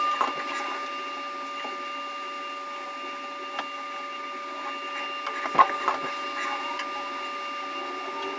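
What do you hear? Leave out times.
Syil X7 CNC milling machine running a job under flood coolant: a steady mechanical whine made of several fixed tones.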